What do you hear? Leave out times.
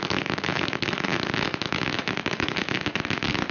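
A long string of red paper firecrackers burning down on the ground, going off in a continuous rapid run of sharp bangs with no break.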